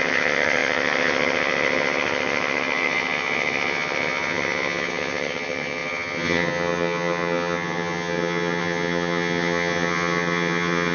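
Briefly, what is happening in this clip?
Small single-cylinder gasoline engine driving a wakeboard cable winch, running steadily.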